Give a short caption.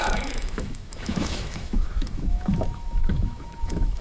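Water lapping and knocking against a kayak hull in a series of small irregular splashes and taps, over a steady low wind rumble on the microphone.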